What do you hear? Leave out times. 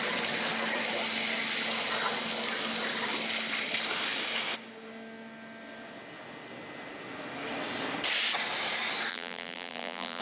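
Water-jet cutting machine's high-pressure jet cutting a panel.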